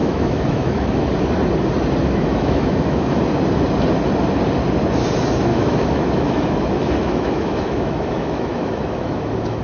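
R46 subway train standing at the platform, its equipment giving a steady, loud rumble. Two short bursts of air hiss come about four and a half seconds in and again near the end, while the doors close.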